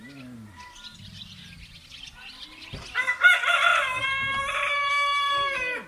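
A rooster crows once about halfway through: a single long call that holds its pitch, then falls away at the end. Fainter bird chirps come before it.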